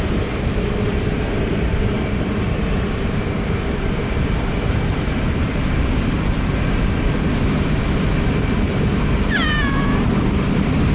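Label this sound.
cat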